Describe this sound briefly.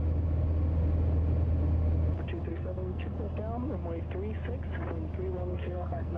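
Socata TB10 Tobago's engine and propeller droning steadily, heard inside the cabin in flight.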